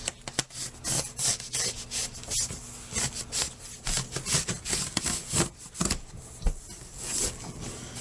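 Knife blade scraping and slicing through packing tape and cardboard on a shipping box in a rapid series of short, uneven strokes, with cardboard flaps rustling as they are pulled open near the end.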